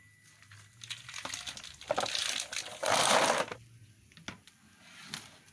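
Small freshwater snail shells clattering as they are poured from a plastic container into a plastic basin: a rush of rattling that is loudest a little past the middle, followed by a few lone clicks.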